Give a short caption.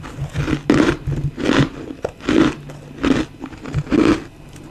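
Close-up bites and chewing of soft, powdery ice chunks.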